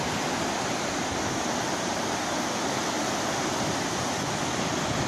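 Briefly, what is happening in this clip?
Steady, even rush of river water spilling through a barrage's sluice gates, mixed with wind on the microphone.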